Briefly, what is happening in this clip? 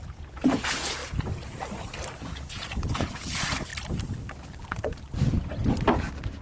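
Wind buffeting the microphone over open sea, with water sloshing against the side of a small fishing boat.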